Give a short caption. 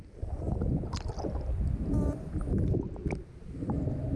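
Underwater sound of water sloshing and gurgling around the camera, with a few sharp clicks and a faint high gliding whistle from pilot whales, which the swimmer describes as the whales "talking" to her with "meep, meep, meep".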